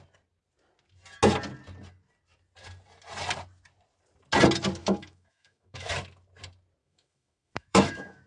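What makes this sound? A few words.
knocks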